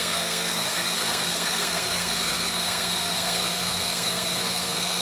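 Electric stick blender with its chopper bowl attachment running steadily, its motor whining, as it blends whole tomatoes into a purée.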